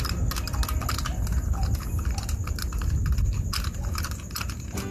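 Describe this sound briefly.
Irregular small metal clicks and rattles of a chrome doorknob and its mounting screws being handled and turned by hand.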